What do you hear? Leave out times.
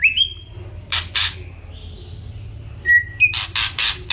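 White-rumped shama singing.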